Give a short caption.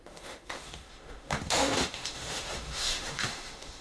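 A large cardboard box being cut open: a blade drawn through the packing tape in short irregular strokes, with knocks and scraping as the cardboard flaps are handled and pulled open.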